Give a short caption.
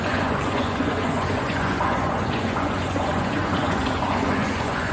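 Hot-spring water trickling steadily into an onsen bath: a constant flowing splash with small drips over it.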